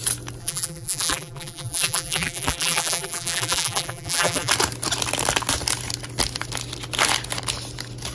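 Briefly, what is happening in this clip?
Foil trading-card pack (2020 Panini Contenders Draft Picks) being torn open and its wrapper crinkled by hand.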